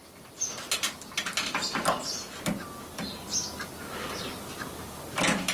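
Handling noise from multimeter test probes and leads being moved and reversed on a microwave's high-voltage diode: scattered small clicks and knocks, with one louder clatter about five seconds in.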